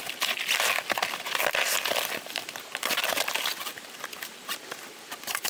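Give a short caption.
A steady hiss.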